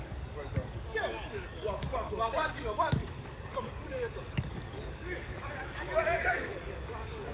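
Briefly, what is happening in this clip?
Footballers shouting and calling to each other during play, with the occasional thud of the ball being kicked.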